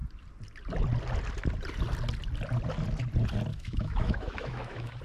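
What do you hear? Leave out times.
Kayak paddle strokes splashing and dripping beside the hull, with wind buffeting the microphone in a low rumble.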